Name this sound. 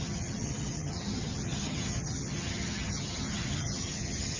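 spray gun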